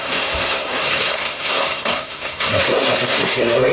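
Light, scattered rustles of plastic gift packaging being handled. In the last second and a half comes a soft, wavering wordless voice.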